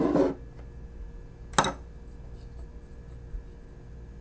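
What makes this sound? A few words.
glass jar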